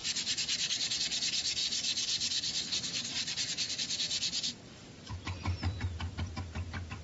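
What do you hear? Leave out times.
Paintbrush scrubbing red paint onto paper in quick, even back-and-forth strokes, faint.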